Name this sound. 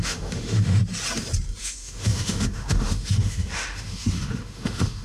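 wiping cloth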